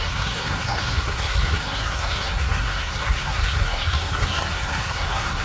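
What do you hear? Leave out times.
Small rock waterfall trickling and splashing steadily into a backyard garden pond, with uneven low rumbling on the microphone underneath.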